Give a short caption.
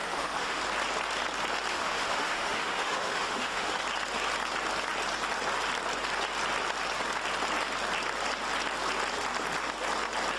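Audience applauding steadily, a dense even clapping that neither builds nor fades.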